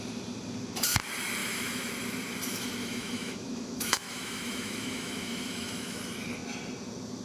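Cold welding machine (pulse-discharge welder) firing onto the seam of a copper-to-brass tube joint: two sharp snaps of the weld pulse, about a second in and again three seconds later, over the machine's steady hum.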